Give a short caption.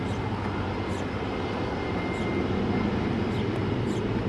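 Twin-engine widebody jet airliner taking off and climbing away.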